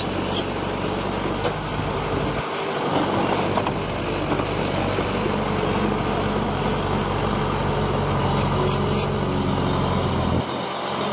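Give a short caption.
Heavy diesel earthmoving machinery running: a continuous deep engine drone that shifts in pitch a few times, with a few short clicks.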